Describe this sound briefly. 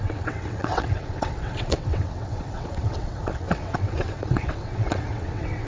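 Tennis rally: sharp racket strikes on the ball and ball bounces at irregular spacing, starting with a serve, over a steady low rumble.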